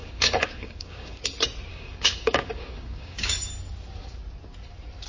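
Hand tools and metal parts clinking: about seven sharp metallic clinks, spaced unevenly, one near the middle with a brief ringing, over a steady low hum.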